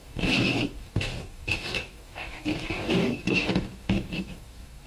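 Handling noise of intercom cables and plugs on a tabletop: rubbing and scraping of cords and plastic parts, with a few light clicks as the speaker's 3.5 mm plug is joined to its socket and the cables are set down.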